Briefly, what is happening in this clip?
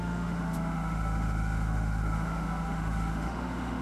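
Heavy diesel engine of farm or earth-moving machinery running.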